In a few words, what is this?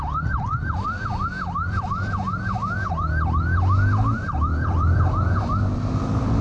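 siren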